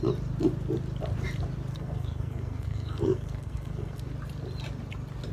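Wild boar piglets giving a few short, soft grunts while eating banana, with faint chewing clicks.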